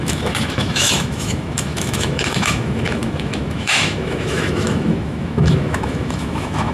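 A folding knife and its small leather sheath handled by hand: soft rubbing of leather with scattered light clicks, and one sharper click about three and a half seconds in.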